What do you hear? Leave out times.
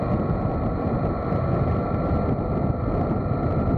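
Motorcycle cruising at highway speed: a steady engine drone under heavy wind and road noise.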